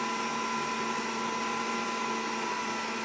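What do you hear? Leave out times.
Stand mixer running at high speed, its wire whisk whipping cream and mascarpone in a steel bowl, a steady motor whine.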